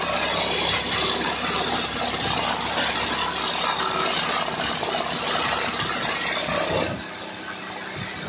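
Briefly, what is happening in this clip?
Sewing machine running continuously as it stitches a satin-fill leaf in hand-guided machine embroidery, the needle going up and down rapidly.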